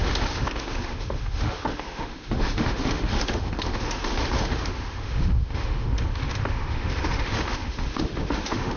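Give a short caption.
Evil Wreckoning mountain bike riding fast down a loose slate trail: tyres crunching over rock and gravel and the bike rattling over bumps, with wind rumbling on the helmet camera's microphone.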